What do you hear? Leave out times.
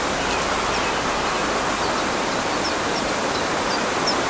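Countryside ambience.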